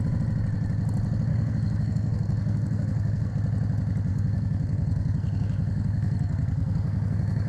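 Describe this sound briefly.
Yamaha Drag Star 650's 649 cc V-twin running at low revs as the bike rolls slowly through a low-speed manoeuvre.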